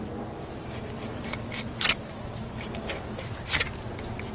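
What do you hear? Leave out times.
Fillet knife slicing through a mutton snapper's flesh and skin down toward the tail, with a few sharp scrapes and clicks of the blade against the plastic fillet table, over a steady low background hum.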